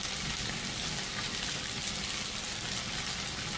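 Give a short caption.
Fried rice sizzling faintly in a pan, a soft, steady crackle.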